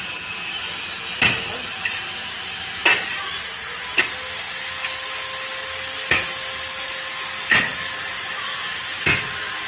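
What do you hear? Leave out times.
A pickaxe digging a pit in red soil.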